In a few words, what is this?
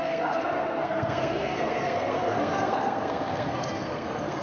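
futsal game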